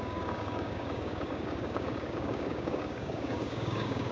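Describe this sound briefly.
Motorcycle engine running at low road speed on a rough dirt track, its note rising and falling a little, with the rattle and noise of riding over loose gravel.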